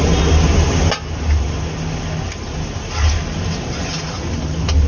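A tomato-and-shrimp-paste sauce sizzling in a stainless wok while a metal spoon stirs it, with a few light scrapes and taps of the spoon against the pan. There is a sharp knock about a second in, after which the sizzle is quieter.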